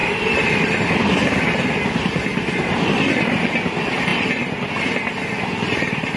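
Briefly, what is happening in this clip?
WAP4 electric locomotive hauling an express passenger train, approaching and passing at speed.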